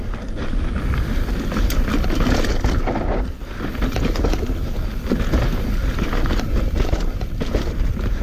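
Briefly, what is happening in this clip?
Mountain bike descending a dirt singletrack at speed: wind buffeting the action camera's microphone over the rumble of tyres on dirt and rocks, with frequent knocks and rattles from the bike over bumps.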